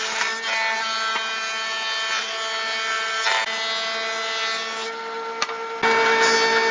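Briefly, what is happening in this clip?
Combination jointer-thickness planer running with a steady whine, its spinning cutterhead planing wooden boards as they are fed through, with stretches of noisy cutting.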